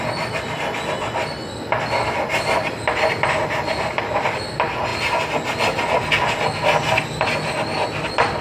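Chalk writing on a chalkboard: faint, short scratching strokes as letters are written, with a brief pause about one and a half seconds in.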